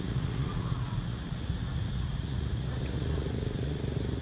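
Steady low rumble of road traffic, with a faint hum joining about three seconds in and a thin high tone that comes and goes.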